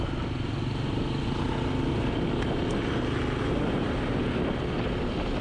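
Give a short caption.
Vehicle engine running steadily while travelling along a road, with road noise and wind buffeting the microphone.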